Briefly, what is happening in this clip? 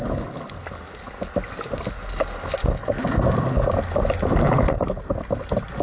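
Underwater sound picked up by a diver's camera: a low rumbling water noise against the housing.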